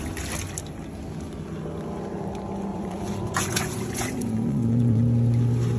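An engine running steadily, then rising to a higher, louder note about four and a half seconds in, with a few short knocks along the way.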